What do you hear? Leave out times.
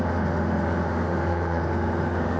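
A 1947 Johnson TD-20 5 hp two-cylinder two-stroke outboard motor running steadily at one speed, pushing a small boat along on its first test run.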